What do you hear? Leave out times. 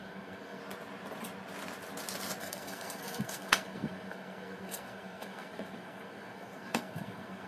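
Small clicks, taps and rustles of hands handling a smartphone and small repair tools on a cutting mat.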